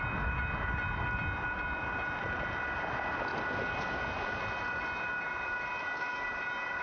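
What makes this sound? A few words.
crossing bell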